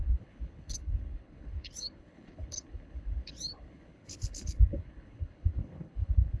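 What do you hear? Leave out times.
Small birds chirping again and again in quick, sweeping high chirps. Under them come dull low thuds and rustling as snow is pushed off a tarp with a wooden pole.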